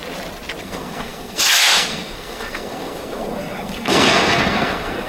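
Two fireworks going off: a short burst about one and a half seconds in, then a louder, sharper bang about three and a half seconds in that trails off over about a second.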